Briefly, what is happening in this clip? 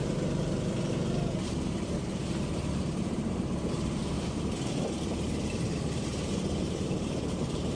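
Outrigger boat's engine running steadily under way, heard from on board.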